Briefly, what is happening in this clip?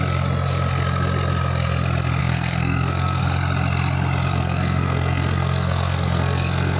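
Farm tractor's diesel engine running steadily while pulling a tillage implement through a wet paddy field.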